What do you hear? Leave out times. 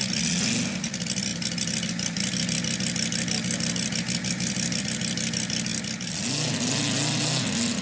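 Moki 250 five-cylinder radial engine of a large-scale RC Boeing Stearman model idling steadily on the ground.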